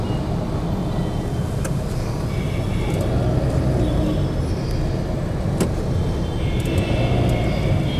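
Dense, slow-moving road traffic of cars and motorbikes with engines running, a steady low rumble. Vehicle horns sound in the background about two and a half seconds in and again for a couple of seconds near the end.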